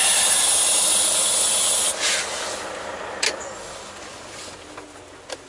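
A steady, loud hiss inside a truck cab that stops about two seconds in and dies away. It is followed by a sharp click and two fainter clicks near the end.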